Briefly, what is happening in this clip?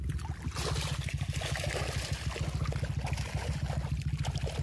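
Lake water trickling and splashing off a mesh keep net of fish as it is hauled out of the water, over a low, rapidly fluttering rumble.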